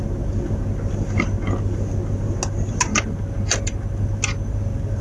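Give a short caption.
Small plastic snow-globe toy being handled and turned in the fingers: scattered light clicks and taps of plastic.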